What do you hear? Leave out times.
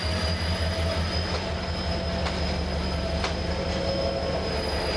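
CFR Class 65 'Jimmy' diesel-electric locomotive, an LDE2100 re-engined by General Motors, shunting passenger coaches with a steady deep engine rumble. High wheel squeal wavers up and down throughout, with frequent clicks of wheels over rail joints.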